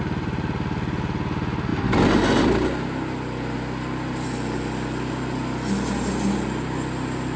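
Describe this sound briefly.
Sawmill engine running steadily.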